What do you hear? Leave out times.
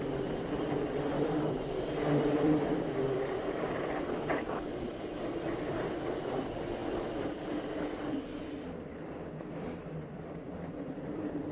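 Mountain bike rolling along a dirt singletrack trail: a continuous rumble of tyres on the ground and rattle of the bike.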